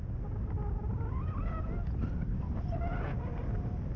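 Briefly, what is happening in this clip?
Wind buffeting the microphone in a steady rumble.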